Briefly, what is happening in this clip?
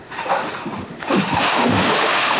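Water splashing in an above-ground frame pool as swimmers thrash about.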